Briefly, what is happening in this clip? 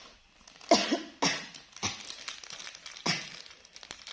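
A person coughing in a series of short, harsh coughs.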